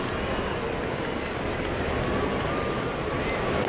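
Steady murmur of a ballpark crowd, then near the end one sharp pop of a fastball caught in the catcher's mitt for a called strike three.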